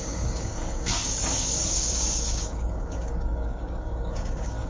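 M7 railcar toilet flushing: rinse water sprays into the stainless steel bowl with a hiss for about a second and a half, starting about a second in. A steady low rumble from the moving railcar runs underneath.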